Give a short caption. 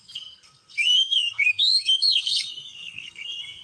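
Oriental magpie-robin singing.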